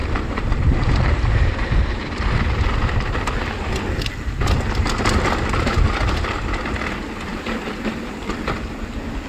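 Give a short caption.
A mountain bike descending a dry dirt trail at speed: knobby tyres rolling over loose dirt and gravel, and the bike rattling over bumps. Heavy wind rumble on the microphone runs under it all.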